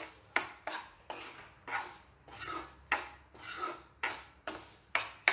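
Metal spoon scraping and clinking against a kadhai while stirring semolina roasting in ghee, in repeated short strokes about two to three a second.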